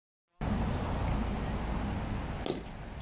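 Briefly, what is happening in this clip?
Cricket bat striking a cricket ball in a drive.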